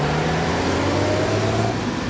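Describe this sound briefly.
A procession of classic Rover cars driving past one after another, each engine note swelling and gliding in pitch as the car goes by over steady road and tyre noise.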